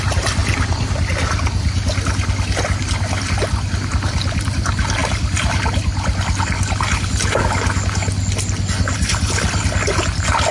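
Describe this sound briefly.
Water sloshing and splashing now and then, with scattered short knocks, over a steady low hum.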